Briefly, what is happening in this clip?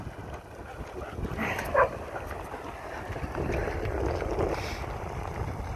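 Dog barking.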